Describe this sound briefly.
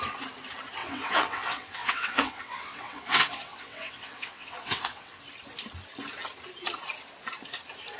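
A frying pan of tomato-sauce stew being stirred while it simmers: scattered light clicks and scrapes of the spatula against the pan over faint bubbling of the sauce.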